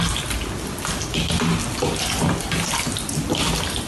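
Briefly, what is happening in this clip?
Hands kneading raw chicken pieces in a wet spice-and-lemon marinade in a plastic bowl: faint, irregular wet squelches and soft clicks.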